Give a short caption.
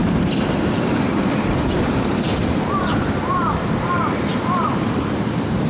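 Young barn swallows giving short, high chirps now and then over a steady low background rumble.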